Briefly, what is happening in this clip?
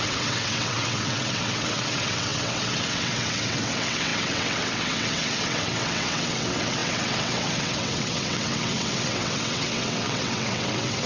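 Avro Lancaster's Rolls-Royce Merlin V12 engines running on a ground run, propellers turning, with a steady deep engine hum under the propeller rush.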